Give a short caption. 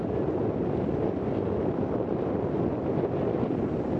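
Wind rushing over the camera microphone.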